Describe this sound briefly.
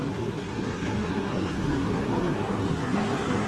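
Surf breaking and washing in over a rocky shore, a steady rushing noise, with wind rumbling on the microphone.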